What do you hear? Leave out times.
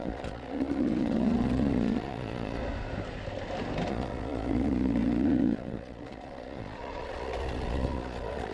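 Dirt bike engine revving up and easing off over and over as it is ridden along a rough trail.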